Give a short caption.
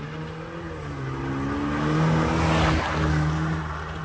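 BMW 320i with an aftermarket valved exhaust accelerating toward and past.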